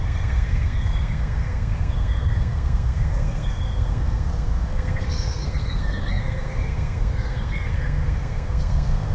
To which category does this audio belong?
Soundscapes > Nature